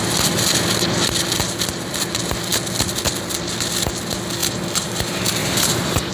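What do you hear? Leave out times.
Submerged arc welding on a stainless steel plate seam: the welding rig runs with a steady hum and crackling clicks.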